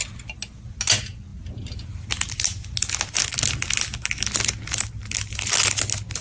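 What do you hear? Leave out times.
Thin clear plastic sleeve crinkling and rustling as hands open it and pull out a microfiber lens cloth.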